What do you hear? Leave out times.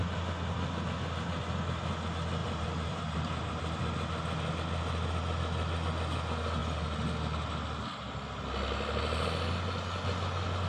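Crawler bulldozer's diesel engine running steadily with a low drone as the dozer works, pushing earth.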